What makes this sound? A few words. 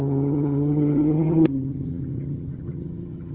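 vehicle engine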